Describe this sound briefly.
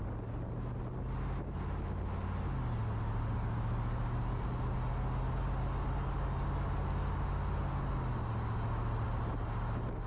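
Drivetrain and road noise heard from under a moving 2019 Chevrolet LCF 4500 box truck.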